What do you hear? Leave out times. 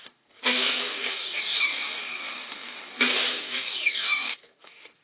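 Scattered light clicks and knocks of a steel tape measure and wood being handled on a bench.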